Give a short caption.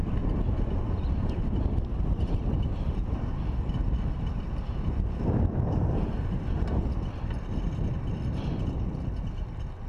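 Wind rumbling on an action camera's microphone and the tyre and road noise of a bicycle riding along tarmac. The noise is steady.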